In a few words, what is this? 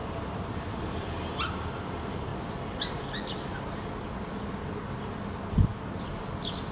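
ambience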